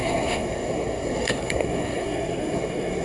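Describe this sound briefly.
A few sharp clicks from handling a spinning reel.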